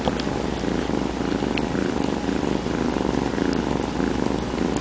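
Kitten purring steadily, a continuous pulsing rumble recorded close up, with a few faint clicks.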